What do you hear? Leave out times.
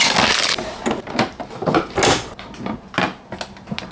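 Frames and acrylic panels of an EIBOS Polyphemus filament dryer enclosure being fitted together by hand: a quick run of rattling clicks.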